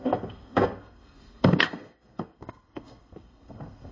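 Kitchen things being handled and put away on a granite countertop: a series of separate knocks and clatters, the loudest about one and a half seconds in, as a plastic-lidded instant coffee jar is capped and moved.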